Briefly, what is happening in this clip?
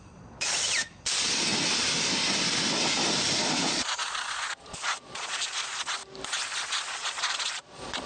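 Air-fed gravity-cup spray gun spraying polyacrylic sealer, a loud hiss of air and atomised finish. It stops and starts many times.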